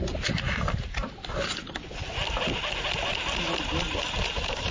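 Water lapping against a bass boat's hull, with wind rumbling on the microphone and a scatter of small clicks and knocks from the deck and tackle.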